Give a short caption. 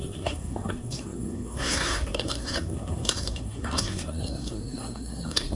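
Close-miked eating: a person chewing mouthfuls of rice and chicken gravy.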